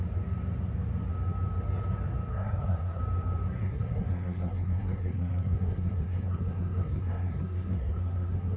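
BART Fleet of the Future train running along the track, heard from inside the front cab: a steady low rumble of wheels and motors, with a faint thin whine that comes and goes.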